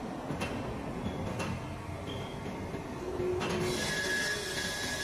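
Metalworking noise at a die casting mould: steady metallic scraping and rubbing with a few sharp clicks, growing into a louder hiss with a high steady whine about three and a half seconds in.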